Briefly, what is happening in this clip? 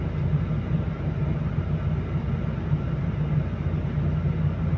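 Diesel engine of a Volvo crawler excavator running steadily as the machine creeps slowly up the loading ramps onto a lowbed trailer.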